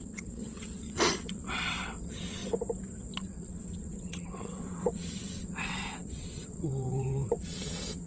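Eating grilled snails: repeated short sucking and slurping sounds as the meat is drawn out of the shells, with small clicks. Near the end comes a brief closed-mouth 'mm' hum of enjoyment.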